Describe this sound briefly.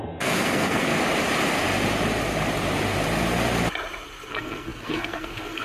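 Jeep Wrangler JK engines running and water and mud splashing as the Jeeps drive through a muddy pond, with the engine pitch rising and falling. The sound changes abruptly several times.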